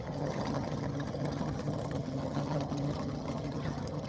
auf einem Parkweg des Campus' der Donau-Universität Krems, vor der ersten Vorlesung.